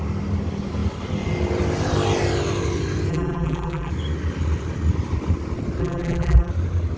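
Road traffic: a motor vehicle passes close by about one and a half seconds in, its pitch falling as it goes, over a steady low rumble.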